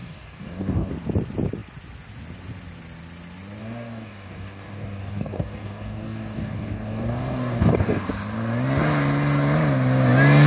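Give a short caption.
Toyota FJ Cruiser's 4.0 L V6 engine revving hard on a dirt track, rising and falling in pitch.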